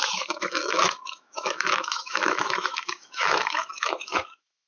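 Vacuum-sealed plastic bag crinkling and tearing as it is opened by hand, in irregular crackly bursts that stop near the end.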